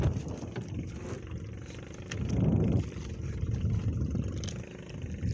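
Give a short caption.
Small boat engine running steadily, with gusts of wind buffeting the microphone.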